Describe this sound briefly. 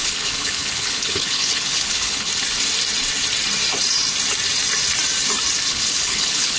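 Sliced onions and potato cubes sizzling in hot oil in a pressure cooker.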